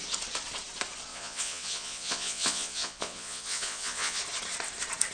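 Fine 2500-grit sandpaper rubbed by hand over a moped's fresh paint, in faint, irregular rubbing strokes: sanding out small defects in the new paint ahead of polishing.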